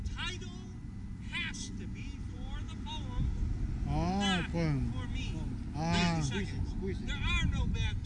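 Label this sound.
outdoor ambience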